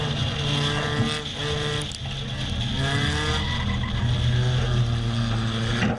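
Race car engines running and revving on a short track, their pitch falling and rising in the middle, with a steady rush of wind and track noise and a few sharp knocks.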